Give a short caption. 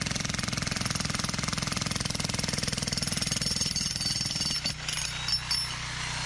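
Bosch GSH16 corded electric breaker hammer running steadily, hammering rapidly as it breaks out a concrete curb.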